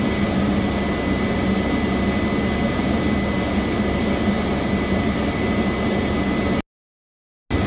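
Steady drone of heavy construction machinery running, with a thin high whine over it; the sound cuts out completely for about a second near the end.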